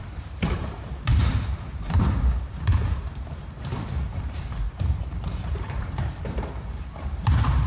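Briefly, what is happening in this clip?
Basketball dribbled on a hardwood gym floor, echoing in the large hall.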